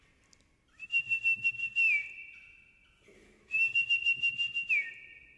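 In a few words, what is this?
whistle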